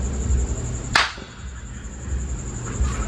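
A single sharp click from a laptop's pointer button, about halfway through, over a steady low hum and a faint steady high whine.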